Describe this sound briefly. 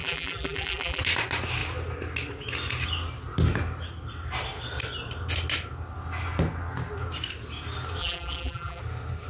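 Hard plastic toy kitchen pieces being handled.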